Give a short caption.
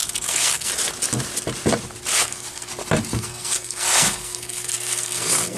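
Dry fallen leaves crunching and rustling under feet and paws, with scattered thumps.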